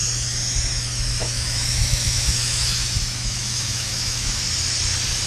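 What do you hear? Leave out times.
Garden hose spray nozzle on its mist setting, hissing steadily as a fine spray of water falls on a car's hood.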